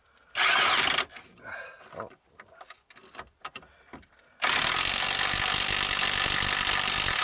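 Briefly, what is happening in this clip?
Impact wrench tightening a steering-rack mounting bolt.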